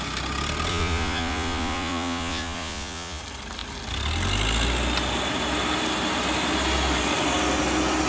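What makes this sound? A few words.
backhoe loader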